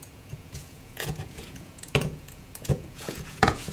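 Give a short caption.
Opening tools and gloved hands working an iPhone 12 Pro's display free, cutting and prying through the adhesive that holds the screen: irregular small clicks, scrapes and taps on glass and metal, with a few louder knocks.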